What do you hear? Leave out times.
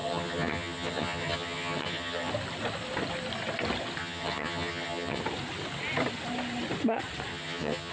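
Footsteps on a wooden walkway: irregular light knocks.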